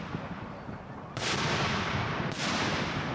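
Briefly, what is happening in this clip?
Aerial fireworks shells fired from mortar racks.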